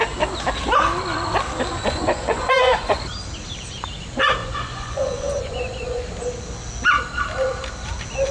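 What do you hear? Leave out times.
Chickens clucking.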